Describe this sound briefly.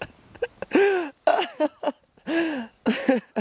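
A person laughing in several short bursts, with quick crunching clicks between them from a dog burrowing through deep powder snow.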